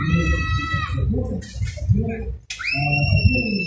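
Two long, high-pitched whistle-like calls over a murmur of voices: the first level for about a second, the second sweeping up at about three seconds in and then holding.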